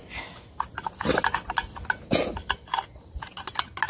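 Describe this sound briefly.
Dry cat kibble clattering: irregular clicks and clinks of the pellets rattling against a plastic tub and bowls as it is handled.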